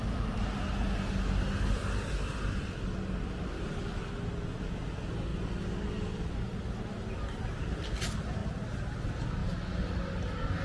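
Outdoor street ambience dominated by a steady low rumble of road traffic, with one short sharp click about eight seconds in.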